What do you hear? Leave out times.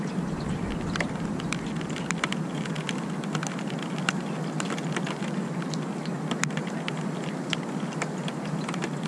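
Steady rain falling in a thunderstorm.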